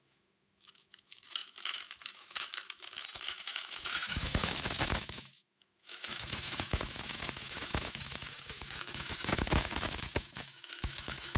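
Coins poured out of a tipped pot, sliding and spilling in a jingling stream onto a heap of coins. It starts about a second in with scattered clinks, thickens into a dense pour, breaks off briefly a little before the middle, then pours on in a continuous clatter.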